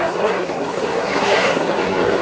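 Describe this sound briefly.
Double-stack container cars of a BNSF freight train rolling past, a steady noise of steel wheels running on the rails.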